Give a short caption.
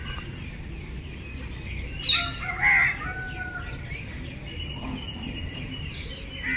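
Small birds chirping and twittering in many short, quick calls, over a steady high-pitched whine. A few sharp ticks cut through.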